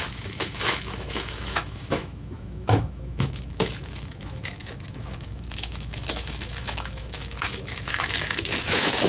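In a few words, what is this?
card pack wrapper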